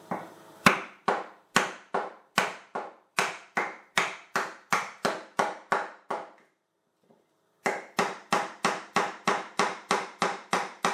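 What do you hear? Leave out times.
Wooden mallet striking the spine of a Nessmuk knife, batoning it down through a willow log.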